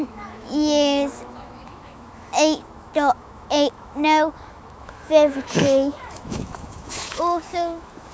Efford Walk Two: Reading gravestone in Elephants graveyard - Reading gravestone in Elephants graveyard